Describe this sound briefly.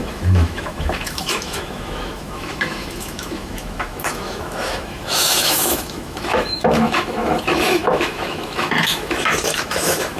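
Close-miked eating sounds: chowmein noodles being slurped and chewed, with chopsticks clicking against plates and bowls.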